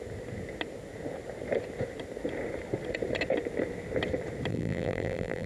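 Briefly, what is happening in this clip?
Mountain bike rolling down a dry, leaf-strewn dirt singletrack.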